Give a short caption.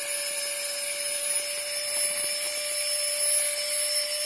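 Flextail Gear rechargeable electric air pump running with a steady whine, inflating a Sea to Summit Ether Light XT Extreme sleeping mat that is close to full pressure.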